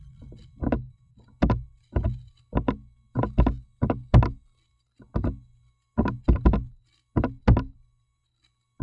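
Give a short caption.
Buttons being pressed on a handheld calculator as an expression is keyed in and values are stored.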